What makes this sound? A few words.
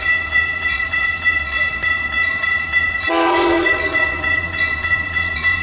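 train horn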